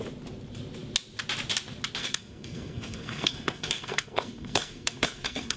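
Airsoft guns firing single shots: a quick, irregular run of sharp snaps, several a second, starting about half a second in.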